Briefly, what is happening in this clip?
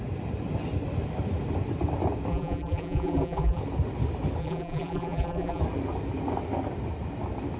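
ICF passenger coaches of an express train rolling past close by, their wheels clattering over the rail joints.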